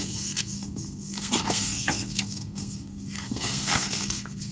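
Glossy pages of a large hardcover art book being turned by hand: soft paper swishes and rustles, with a few light ticks, over a faint steady low hum.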